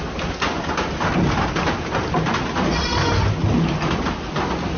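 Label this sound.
goat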